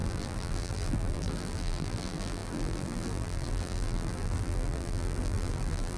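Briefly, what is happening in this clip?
Wind buffeting the microphone: a steady low rumbling noise.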